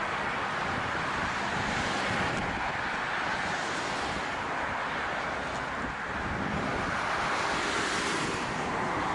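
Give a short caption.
Four rear-mounted Soloviev D-30KU turbofan engines of an Ilyushin Il-62MGr on landing approach.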